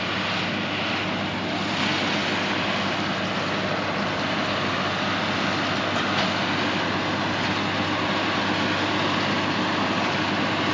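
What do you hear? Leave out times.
Tractor engine running steadily.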